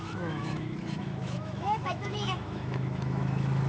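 An engine running steadily with a low hum that grows louder near the end.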